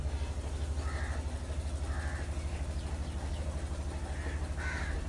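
Crows cawing several times, four short calls over a loud, steady, low drone that throbs rapidly and evenly.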